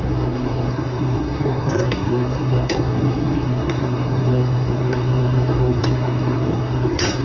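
A serving spoon clinking against a plate and dish as curry is dished out: about five separate light clinks, the loudest near the end, over a faint steady low hum.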